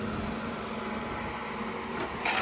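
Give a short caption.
JCB 205 tracked excavator's diesel engine running steadily while the machine digs soil.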